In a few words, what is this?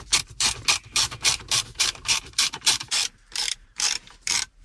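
ratchet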